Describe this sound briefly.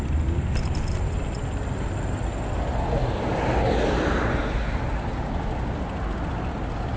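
Road traffic passing, several vehicles swelling and fading one after another over a steady low rumble.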